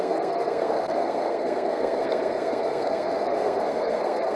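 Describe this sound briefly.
Steady rush of a river flowing over a rocky riffle.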